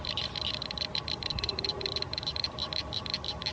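Click-and-pawl fly reel being wound, giving a fast, even ticking of about ten clicks a second.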